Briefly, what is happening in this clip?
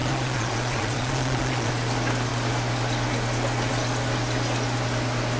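Steady trickle of water circulating through a large home aquarium's filter, over a low steady hum.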